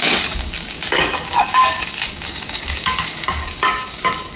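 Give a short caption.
Omelette soufflé sizzling in butter in a frying pan while a spatula scrapes and taps against the pan as the omelette is loosened and folded: a run of short, irregular scrapes and clicks over a faint sizzle.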